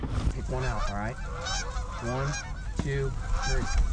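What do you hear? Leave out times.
A flock of Canada geese honking and clucking in flight, many short calls overlapping one another.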